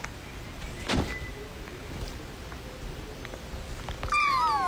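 A cat meowing once, a long drawn-out call that falls in pitch and then rises and holds, starting near the end. A single soft knock sounds about a second in.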